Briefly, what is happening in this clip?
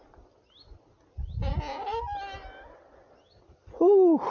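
Metal field gate hinges squealing as the gate is swung.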